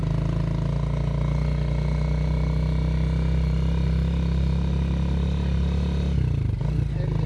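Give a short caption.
Motorcycle engine of a Philippine tricycle (motorcycle with sidecar) running steadily under way.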